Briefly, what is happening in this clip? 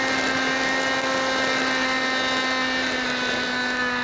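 A radio-controlled model aircraft's motor and propeller, heard from its onboard camera.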